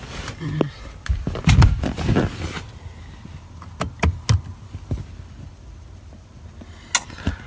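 Handling noises in a car's back seat: rustling and a few knocks as a person shifts across the seat. Then a few clicks from the metal ashtray lid in the rear armrest as it is pressed and opened.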